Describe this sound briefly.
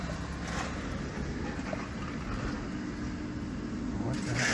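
Ford F-150 pickup heard from inside the cab, its engine running steadily as it rolls slowly across a dirt yard.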